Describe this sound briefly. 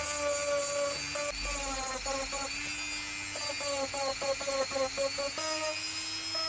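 Hand-held rotary tool with a sanding drum whining steadily as it sands the telephone's plastic housing, its pitch stepping up and down now and then as it bears on the surface.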